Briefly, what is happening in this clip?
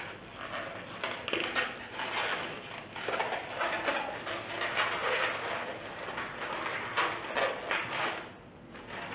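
Latex 160 modelling balloon squeaking and rubbing in irregular bursts as it is twisted into bubbles by hand.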